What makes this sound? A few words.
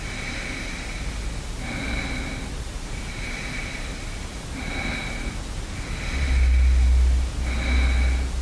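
breathing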